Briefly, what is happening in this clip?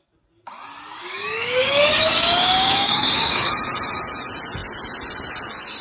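Twin 40 mm electric ducted fans of an E-flite F-14 spooling up under throttle.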